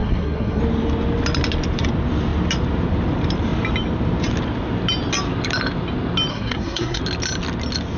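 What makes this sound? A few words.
chain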